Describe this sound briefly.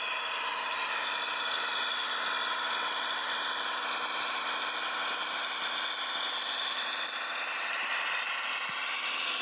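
Electric drive motors and gearboxes of a radio-controlled Claas Xerion 5000 model tractor whining.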